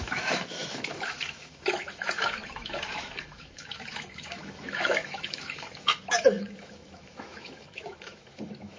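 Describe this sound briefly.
A man coughing, grunting and gagging in short, irregular bursts while he reaches down into a toilet bowl, with water sloshing in the bowl.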